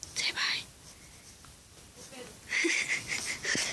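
A person whispering: two short, breathy whispered bursts, about half a second in and about three seconds in, with quiet between. A sharp click near the end.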